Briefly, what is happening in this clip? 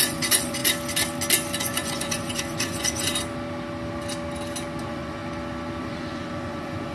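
Multipro TIG 200A-SA inverter welder switched on and running with a steady hum.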